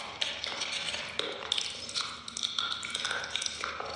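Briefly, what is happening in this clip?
Close-miked biting and chewing of a block of ice cream, with many quick crackles, clicks and wet mouth sounds.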